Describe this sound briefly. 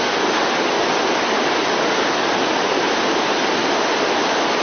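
Whitewater rapids pouring over rocks: a loud, steady, unbroken rush of churning water.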